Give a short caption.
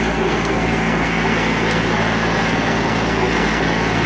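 A 36 hp John Deere compact tractor's diesel engine running steadily under load while it drives a 7-foot Maschio Virat rotavator tilling soil.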